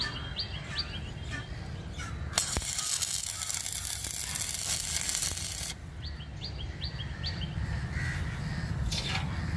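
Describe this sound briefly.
Birds chirping in short repeated notes over a steady low rumble, with a few sharp knocks.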